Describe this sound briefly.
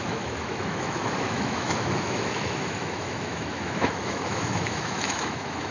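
Steady wash of sea water and small waves.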